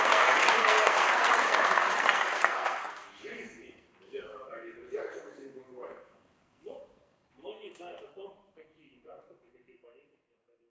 Moscow, Shabolovka - TV studio life
First Russian TV Centre, studio 262
31 August 2010